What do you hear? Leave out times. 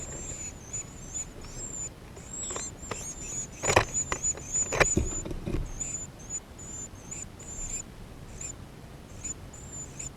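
Palm warbler nestlings begging, a run of many short, thin, very high-pitched squeaky chirps. Several sharp knocks and a flutter come with the adult bird landing at the nest.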